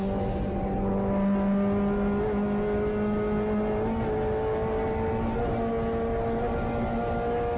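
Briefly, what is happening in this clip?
Opel Speedster's four-cylinder engine at full throttle, heard onboard: its pitch climbs steadily through each gear, broken by several upshifts where the sound cuts briefly and drops before climbing again, over constant road and wind noise.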